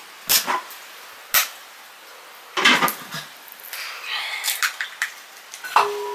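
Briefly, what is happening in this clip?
Metal utensils clinking and scraping against metal cookware during cooking.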